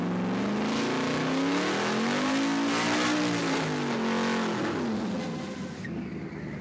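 Turbocharged drag-racing truck engine at full throttle on a pass down the strip. The engine note climbs for about three seconds, then drops away as the truck goes by.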